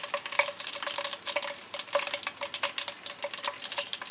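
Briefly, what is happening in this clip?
Hot frying oil crackling and sizzling with a dense, fast patter of small pops, from breaded chicken drumsticks fresh out of shallow oil. A faint steady tone runs underneath.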